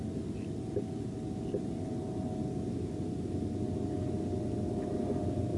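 A distant engine running steadily, a faint even hum over a low rumble, with two light clicks about a second and one and a half seconds in.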